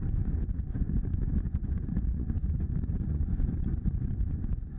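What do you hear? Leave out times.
Motorcycle riding at a steady highway speed: a heavy, steady wind rumble on the camera's microphone with the engine running underneath.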